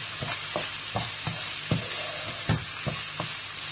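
Rice toasting in butter with onion, raisins and pine nuts in a nonstick wok, stirred with a wooden spoon: a steady sizzle with irregular soft knocks of the spoon against the pan, the loudest about two and a half seconds in.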